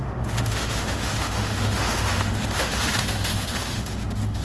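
Paper taco wrapper crinkling and rustling as it is peeled back and the taco is handled. It starts about half a second in and is loudest in the middle.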